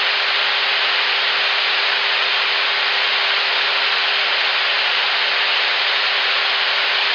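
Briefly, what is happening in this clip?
Steady rushing hiss of airflow on the Airbus A321neo's flight deck in high-speed cruise, with a constant hum underneath.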